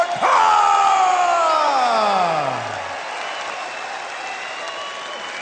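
Ring announcer's drawn-out call of the winner's name: the held note breaks off, then a long final note slides down in pitch over about two and a half seconds. A crowd cheers in an arena underneath and carries on more quietly after the call ends.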